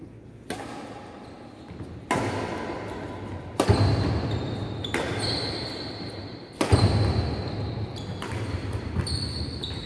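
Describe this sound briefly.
Badminton rally.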